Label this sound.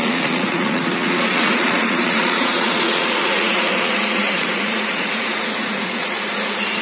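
rain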